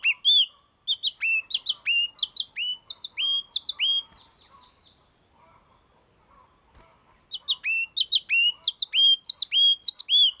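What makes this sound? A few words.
tit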